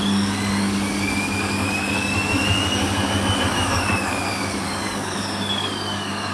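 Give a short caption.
Hoover Dynamic front-loading washing machine's drum motor whining up into spin.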